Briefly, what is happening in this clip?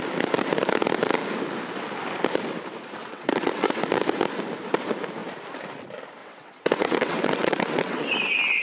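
Daytime colored-smoke fireworks going off in dense, rapid crackling volleys.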